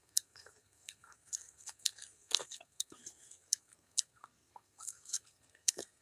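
Children biting and chewing crisp green mango: irregular wet crunches and mouth clicks, about two a second.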